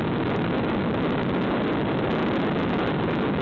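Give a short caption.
Steady, loud rushing drone of an electric RC plane's motor, propeller and airflow, picked up by the onboard FPV camera's microphone in flight.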